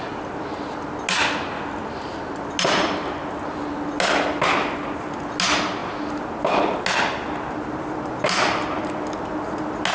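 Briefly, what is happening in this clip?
Felling wedges being driven into a tree's back cut by hammer blows.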